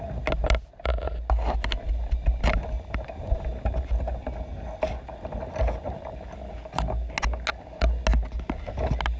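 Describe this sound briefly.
Underwater, heard through a camera's waterproof housing inside a crab pot: a low rumble with a steady hum, and scattered sharp clicks and knocks from crabs crawling over the pot and camera.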